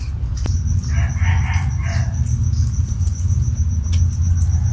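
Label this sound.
ambience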